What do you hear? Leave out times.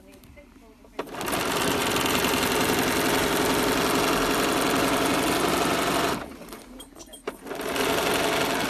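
Domestic sewing machine free-motion quilting with a darning foot and dropped feed dogs.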